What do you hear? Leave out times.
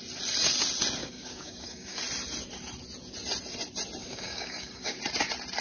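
Brown dry floral foam (Sahara type) being crushed and squeezed between gloved fingers: dense crunching and crackling that comes in repeated bursts as the block gives way.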